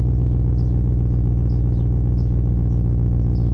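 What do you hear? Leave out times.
BMW E34 540i's 4.0-litre V8 idling steadily through a custom exhaust shortly after a cold start.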